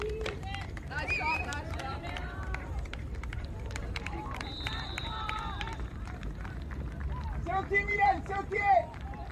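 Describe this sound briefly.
Softball players shouting and cheering: several voices in long, drawn-out, overlapping calls.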